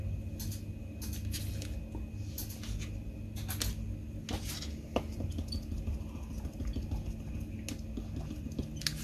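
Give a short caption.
Sheets of cardstock being handled and slid over a craft mat: scattered paper rustles and light clicks, over a faint steady low hum.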